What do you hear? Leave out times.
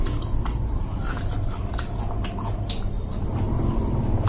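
A steady, high insect trill like a cricket's runs underneath. Scattered soft clicks, smacks and chewing come from rice and curry being eaten by hand off metal plates.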